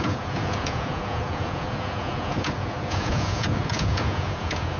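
Industrial robotic arm moving: a steady motor whir with a thin high whine at times, broken by several sharp mechanical clicks and clanks.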